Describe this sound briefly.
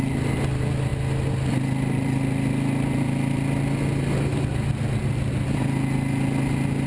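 Yamaha V Star 650 Custom's V-twin engine running at a steady highway cruise, heard from the handlebars.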